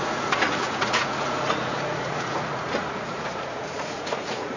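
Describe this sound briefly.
A steady mechanical hum with a hiss runs throughout.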